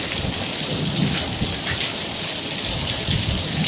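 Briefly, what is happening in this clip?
Hail and heavy rain falling on a tiled patio, plants and a pool: a steady hiss, with low rumbles underneath.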